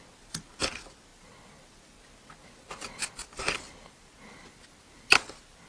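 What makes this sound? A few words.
moka pot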